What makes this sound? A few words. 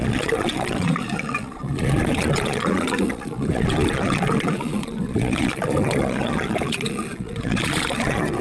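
underwater water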